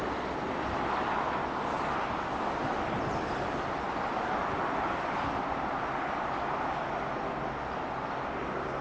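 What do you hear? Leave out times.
Fertagus class 3500 electric multiple unit approaching, a steady rolling noise of wheels on rail.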